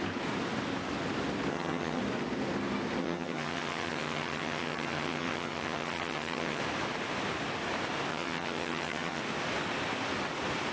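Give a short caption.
Loud, steady rush of muddy floodwater, with wind noise on the microphone.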